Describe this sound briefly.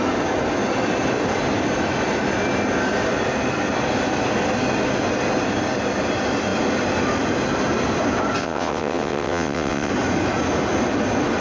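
Autorack freight cars rolling past: a steady rumble of steel wheels on rail, with regular clicks as the wheels cross rail joints.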